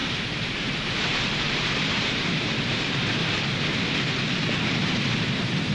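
A steady, even hiss with no distinct events, swelling slightly about half a second in and then holding level.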